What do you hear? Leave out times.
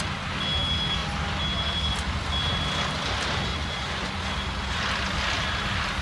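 Loaded dump truck reversing.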